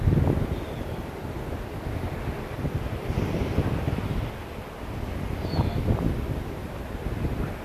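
Wind buffeting the microphone: a low rumble that swells and drops with the gusts.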